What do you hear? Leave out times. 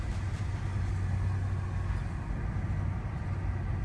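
Engine and road noise of a BMW heard from inside the cabin while driving at low speed, a steady low drone.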